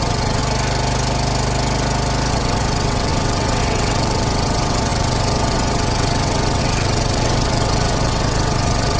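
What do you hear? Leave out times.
Craftsman LT2000 lawn tractor's engine being started.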